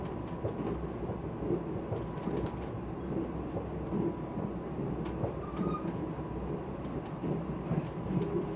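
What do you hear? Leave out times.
Steady running noise of a Mugunghwa passenger train heard inside the carriage: a continuous rumble with scattered irregular clicks and knocks from the wheels and rails.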